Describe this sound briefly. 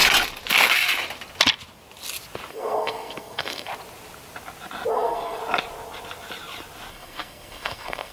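Steel trellis wire rasping as it is pulled through a wooden post.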